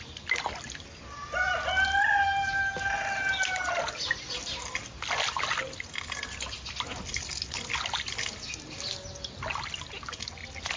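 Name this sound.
rooster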